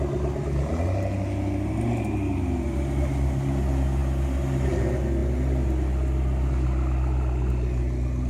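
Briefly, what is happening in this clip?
McLaren twin-turbo V8 engines idling as the cars crawl past at walking pace, the revs rising and falling gently now and then.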